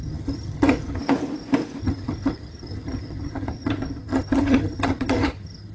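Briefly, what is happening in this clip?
Clicks and scrapes of a metal tool being worked against the plastic housing and wheel of an old John Deere pressure washer.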